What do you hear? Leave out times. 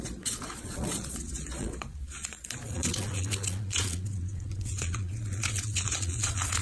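Small toy packaging wrappers being unwrapped and torn open by hand: quiet, irregular crinkling and tearing rustles with occasional louder crackles.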